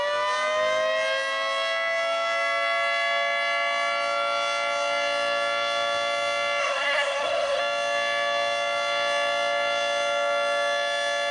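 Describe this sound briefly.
Federal Signal 3T22 three-tone outdoor warning siren finishing its wind-up.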